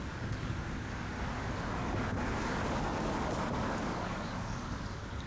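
A passing car: a rush of tyre and engine noise that swells to its loudest about two and a half to three and a half seconds in, then fades.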